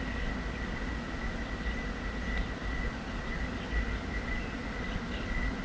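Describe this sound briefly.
Steady outdoor ambience picked up by a moving camera: a low rumble and hiss, with a thin, steady high-pitched whine throughout and a few faint high chirps.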